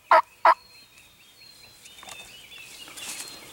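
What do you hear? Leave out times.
Hen turkey yelps from a hunter's turkey call.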